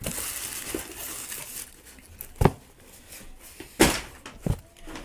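Rustling and crinkling of shoebox packing as a pair of canvas sneakers is unpacked, followed by two or three sharp knocks as the shoes are set down on a desk.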